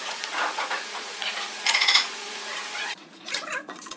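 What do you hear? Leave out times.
Steel pipe clamps clinking and clanking as they are handled and tightened around glued pine boards, an irregular run of sharp metallic knocks and clicks with short pauses.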